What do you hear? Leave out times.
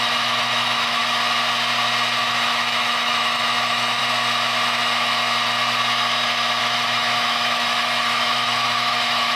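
Corded heat gun running steadily, its fan motor giving a constant whir with a high whine. It is blowing hot air to shrink heat-shrink tubing over wires.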